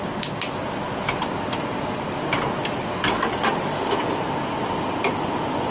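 Sharp clicks and knocks of a vending machine's retrieval flap being pulled open and a dispensed can being handled in the tray, the loudest at the start, over steady background noise.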